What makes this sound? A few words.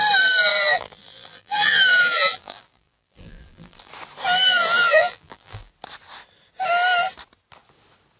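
screech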